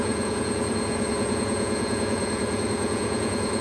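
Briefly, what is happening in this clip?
Indesit front-loading washing machine on a fast spin: the drum and motor run at speed with a steady rumble and a steady high whine.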